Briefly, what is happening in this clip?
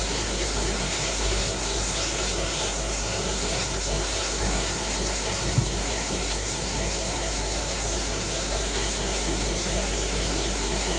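Belt-driven wood lathe running steadily, its drive hum and belt noise constant.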